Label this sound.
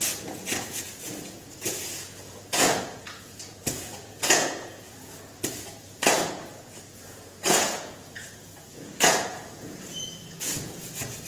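shovel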